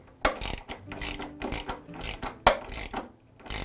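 Screw being turned in by hand with a wooden-handled screwdriver, a short grating click with each twist, about three a second.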